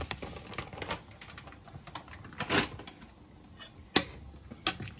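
Irregular light clicks and taps from handling at a stockpot of boiling seafood-boil water, with sharper knocks about three seconds in and just after four seconds.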